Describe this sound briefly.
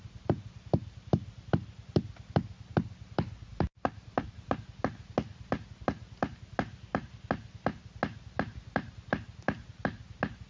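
Wooden stakes being pounded into the ground with a wooden club.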